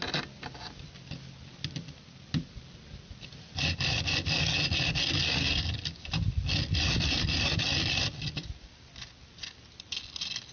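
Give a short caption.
MGB Megabo brick-built mortar vehicle toy handled and moved on a wooden tabletop: scattered plastic clicks.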